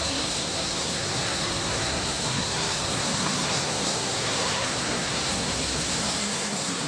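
Machine driven by an electric motor and belt running steadily: a loud, even mechanical noise with a high hiss over a low hum.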